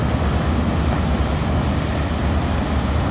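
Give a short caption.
Road traffic.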